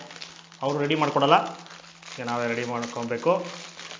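Aluminium foil wrapper crinkling as it is unwrapped by hand, under two short stretches of talking.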